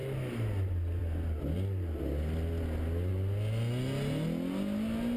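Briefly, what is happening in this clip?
Car engine idling.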